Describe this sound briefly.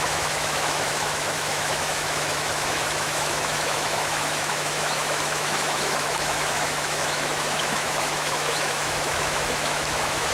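River water running over a shallow stony riffle, a steady even rush, with a steady low hum underneath.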